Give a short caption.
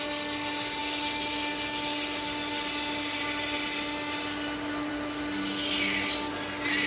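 CNC router spindle running with a steady whine while the bit cuts wood, the cutting noise swelling and easing as the tool moves along its path.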